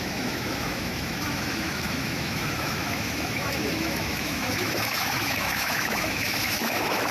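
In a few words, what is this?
rain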